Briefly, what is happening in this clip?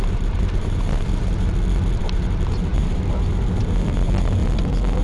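Car interior noise while driving: a steady low rumble of engine and tyres heard inside the cabin.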